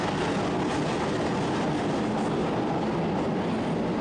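Paris Métro train running, heard from inside the carriage: a steady, even noise of wheels on rail and the car in motion.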